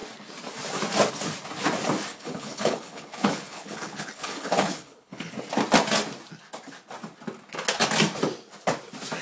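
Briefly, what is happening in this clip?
An English Springer Spaniel tearing and chewing apart a cardboard box, with irregular bursts of ripping and crunching cardboard.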